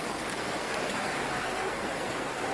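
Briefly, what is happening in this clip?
Fast-moving floodwater rushing and churning over a road, a steady, unbroken rush of water heard close to the surface.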